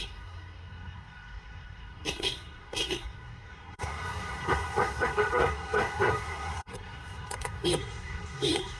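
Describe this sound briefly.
Toyota car horns honking in a series of short toots and beeps from several different cars.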